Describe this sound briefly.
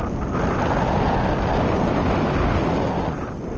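Airflow buffeting the camera microphone in paraglider flight: a loud, steady rush of wind noise.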